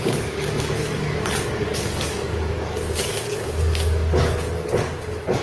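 Thin plastic shrink-wrap being torn and peeled off a cardboard phone box by hand: a series of crinkles and short rips, with the box rubbing against the fingers.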